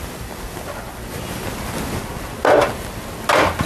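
Glass soju bottle being put back into the plastic door shelf of an open refrigerator, knocking twice, a little under a second apart.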